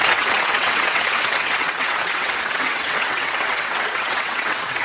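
Audience applauding, gradually dying away.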